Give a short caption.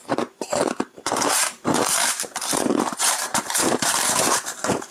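Hard clear ice being bitten and chewed close to the microphone.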